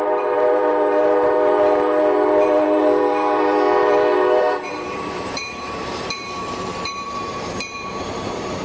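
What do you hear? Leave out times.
CSX freight train led by EMD GP38 diesel locomotives sounding its horn for a grade crossing.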